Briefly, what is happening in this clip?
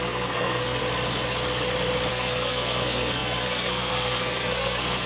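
Tractor engine running steadily while it drives a tractor-mounted hydraulic orchard pruning machine.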